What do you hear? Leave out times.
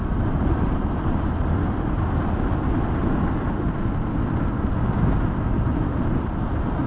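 Motorcycle riding at a steady cruising speed: steady wind rush on the camera's microphone mixed with engine and road noise.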